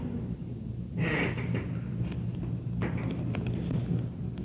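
A single sharp knock near the end, over a steady low hum, with a brief faint breathy rush about a second in.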